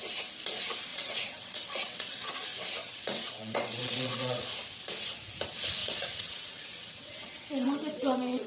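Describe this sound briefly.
Food sizzling in hot oil in a metal wok, with a metal utensil stirring and scraping against the pan in frequent sharp clicks.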